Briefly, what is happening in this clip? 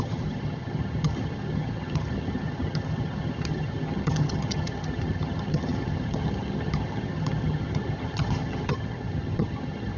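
Football kicked repeatedly against a wall.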